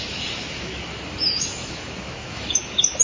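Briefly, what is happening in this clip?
Rainforest birds calling and chirping in scattered bursts over a steady background hiss.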